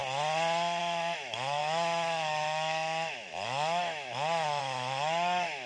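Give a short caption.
Two-stroke chainsaw cutting into the thick trunk of a dead, century-old tamarind tree near its base.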